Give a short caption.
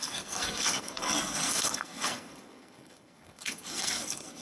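Hand pruning shears snipping through broccoli stems, with rustling of the plant's leaves and a few sharp clicks.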